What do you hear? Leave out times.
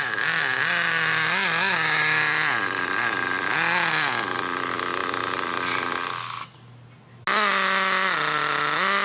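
OFNA Ultra LX Comp 1/8-scale nitro RC buggy's small glow engine revving up and down as it is driven, its whine rising and falling over and over.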